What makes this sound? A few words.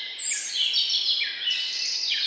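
birds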